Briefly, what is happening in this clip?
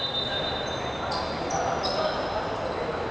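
Basketball shoes squeaking on the sports-hall court floor as players move.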